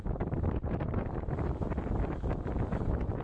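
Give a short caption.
Motorcycle riding along at night, its engine under heavy wind buffeting on the microphone.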